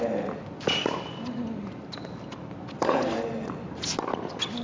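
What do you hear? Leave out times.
Tennis rallies on a hard court.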